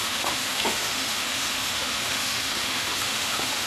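Sliced mushrooms simmering in butter and white wine in a non-stick frying pan: a steady sizzle and bubbling with small scattered pops.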